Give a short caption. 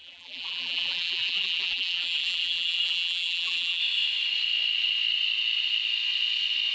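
Underwater bubbling and hiss of a scuba diver's exhaled air rising past the camera, in bursts with quieter gaps.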